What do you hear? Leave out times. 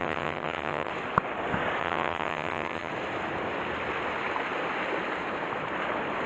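Sea surf washing against a rocky shore, a steady rushing noise, with a few small sharp knocks.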